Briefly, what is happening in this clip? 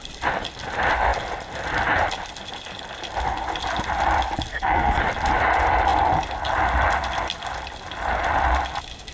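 Water moving around an underwater camera housing as a freediver swims along the seabed: muffled swishing and rushing that swells and fades.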